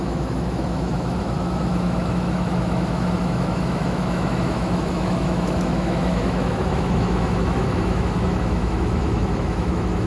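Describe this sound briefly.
The Cummins ISB diesel engine of a 2016 International 4300 service truck idling steadily, with a constant low tone running through it.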